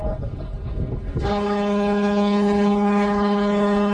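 Ferry's ship horn sounding one long, steady, low blast that starts about one and a half seconds in, as the ship comes into port. Before it, low wind and engine rumble.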